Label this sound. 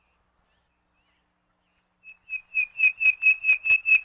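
hornbill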